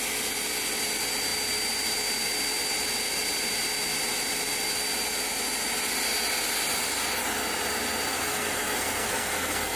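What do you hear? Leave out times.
Electrolux Well Q7 cordless handheld vacuum cleaner's motor running steadily with a high whine.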